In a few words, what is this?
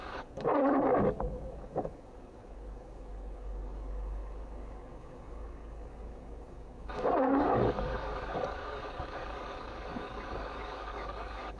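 windscreen wiper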